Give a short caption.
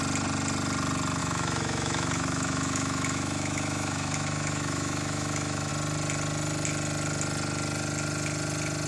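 Mersey 52 toy steam engine running fast and steady, a constant mechanical buzz with a hiss over it.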